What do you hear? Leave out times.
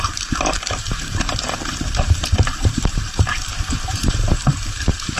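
Underwater recording on a reef: a low rumble of water with many sharp clicks and knocks as the steel shaft of a speargun jabs and scrapes into a rock hole after an octopus.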